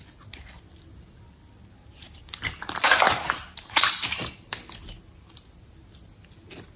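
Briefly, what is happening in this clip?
Glossy slime being squeezed out of piping bags and worked by hand in a plastic bowl: sticky squelches with scattered crackling pops.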